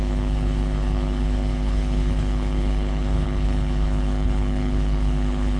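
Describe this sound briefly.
Steady electrical mains hum, a low buzz with a stack of evenly spaced overtones, with a few faint wavering sounds in the background.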